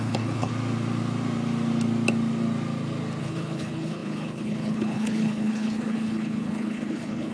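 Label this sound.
motor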